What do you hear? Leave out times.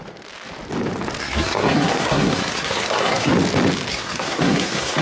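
Fireworks going off.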